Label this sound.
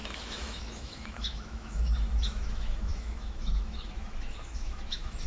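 bird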